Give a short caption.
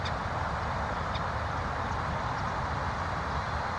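Steady rushing of a river, even and unbroken.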